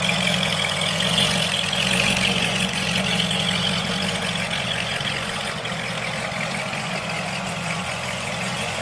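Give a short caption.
Chevrolet Corvette ZR1's supercharged 6.2-litre V8 idling steadily.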